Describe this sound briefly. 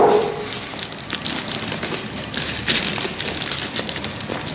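Plastic wrapping crinkling and polystyrene foam packing rubbing and clicking as a packed appliance is worked out of its foam insert by hand.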